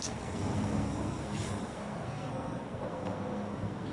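A low, steady rumble of outdoor street background, like distant traffic, runs under a pause in the dialogue.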